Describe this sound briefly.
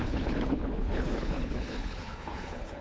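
Specialized Kenevo SL electric mountain bike ridden down a dirt singletrack: tyres rolling over the dirt.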